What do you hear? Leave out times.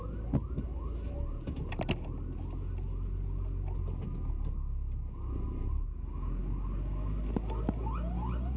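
Fire truck siren sounding in fast repeating yelps, heard from inside the cab over the truck's engine, whose pitch rises and falls as it pulls away.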